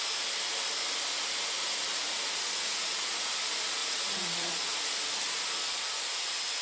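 Dyson Airwrap running with its 40 mm curling barrel: a steady rush of air with a thin high motor whine. Near the end the whine rises in pitch.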